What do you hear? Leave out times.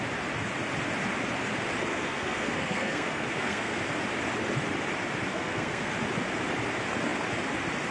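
Flash flood: a swollen stream of muddy floodwater rushing in a steady, continuous wash after several days of nonstop rain.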